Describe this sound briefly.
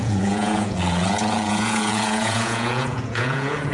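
A motor vehicle's engine running, its pitch rising and falling as it revs.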